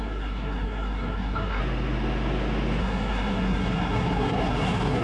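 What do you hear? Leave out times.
Yellow self-propelled track maintenance machine passing on the rails.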